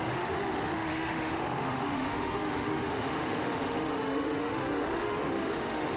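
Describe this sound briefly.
Dirt modified race cars' V8 engines running hard around a dirt oval, their pitch rising and falling as the cars go through the turns and down the straights.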